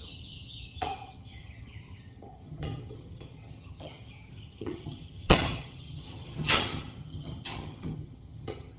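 Metal paint tins being handled: scattered light clinks and knocks, with two louder metallic clunks about five and six seconds in as the lid is pressed back onto a tin of wood sealer.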